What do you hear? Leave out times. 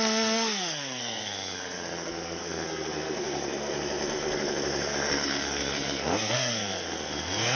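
Two-stroke Stihl chainsaw with a carving bar, cutting into a spruce log.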